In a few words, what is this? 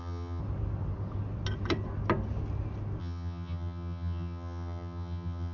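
wrench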